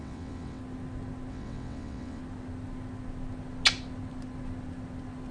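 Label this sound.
budgie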